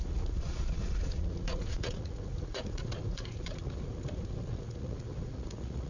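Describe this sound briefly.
Wood campfire crackling.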